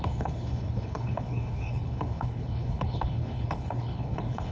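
Push buttons on a PV solar charge controller clicking: about a dozen short sharp clicks at irregular spacing, over a steady low hum.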